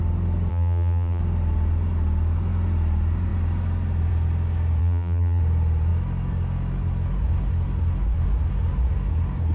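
Yamaha FZ6's inline-four engine running on its first start after winter. About two-thirds of the way through it turns choppy and uneven, stumbling as if about to cut out. The owner puts the rough running down to a totally flat battery or petrol left standing all winter, with spark plugs as a further suspect.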